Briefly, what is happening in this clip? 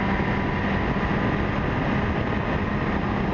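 A vehicle's engine running steadily under a haze of wind and road noise while climbing.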